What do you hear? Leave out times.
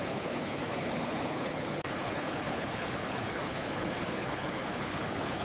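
Loud, steady helicopter cabin noise: engine and rotor running at a constant pace in flight, heard from inside the cabin.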